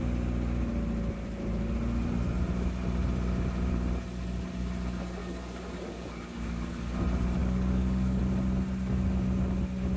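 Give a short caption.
Engine of a motorized wooden river boat running under way.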